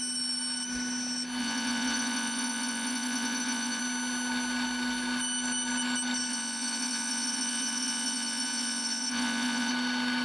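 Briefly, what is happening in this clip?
CNC router spindle running with a steady high whine while it machines wood, with the dust collector drawing air and chips through the brush dust shoe.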